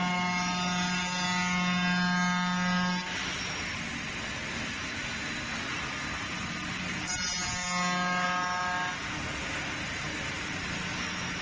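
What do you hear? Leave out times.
Five-axis CNC wood router running over a steady rushing noise, with a loud droning hum of the cutter working solid wood coming in five stretches.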